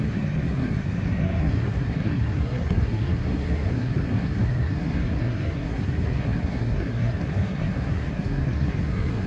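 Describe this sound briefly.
Steady cabin noise inside a Boeing 787-8 airliner descending to land: a continuous low roar of engines and airflow, with faint whining tones that drift slightly in pitch.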